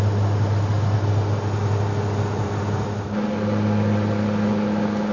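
A small propeller aircraft's engines droning steadily, heard from inside the cabin. About three seconds in, the drone changes to a fuller note with a higher hum added.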